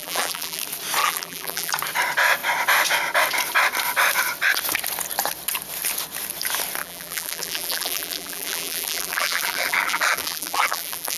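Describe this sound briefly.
An old dog panting right at a collar-mounted microphone, in repeated spells, amid a constant patter of clicks and knocks from the camera and collar rubbing and moving as she searches.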